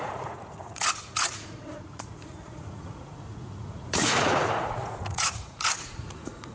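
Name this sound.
rifle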